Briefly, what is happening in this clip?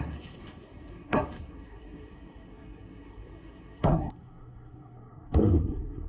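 Kitchen handling sounds.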